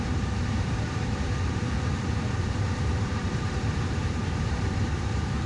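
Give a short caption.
Steady jet whine and rumble heard inside the cabin of a CRJ-900 regional jet on the ground, with a couple of brief dips in level.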